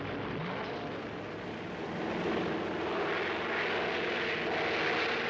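Propeller aircraft engine running at full power on a take-off run, growing louder as the plane comes closer.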